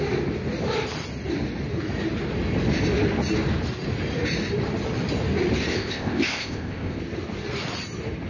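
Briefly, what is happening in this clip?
A freight train's covered hopper cars and boxcars rolling past close by: a loud steady rumble of steel wheels on rail, broken by many brief, sharp clicks and squeaks from the wheels.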